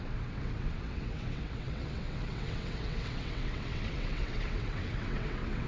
Rainy Day, Traffic Sound, Market selling fruits and vegetables, Binaural recordings, Zoom H4n+ Soundman OKM II
Yilan City, Yilan County, Taiwan